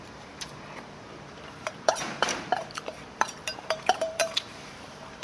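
Tableware clinking at a meal: spoon and chopsticks knocking against rice bowls and dishes. A quick run of sharp clinks, a few ringing briefly, starts about one and a half seconds in and lasts a few seconds, with a couple more taps near the end.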